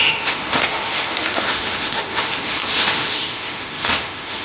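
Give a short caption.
Leaves and small twigs rustling and snapping.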